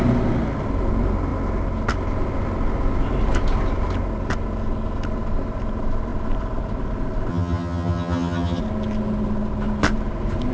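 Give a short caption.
Mercedes-Benz Citaro facelift city bus's diesel engine idling steadily with the bus standing still: a continuous low rumble under a steady high whine, with a few sharp clicks.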